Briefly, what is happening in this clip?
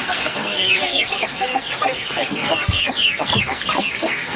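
Chickens clucking and chirping in many quick, high, falling calls, over a steady high insect drone, with a few low knocks now and then.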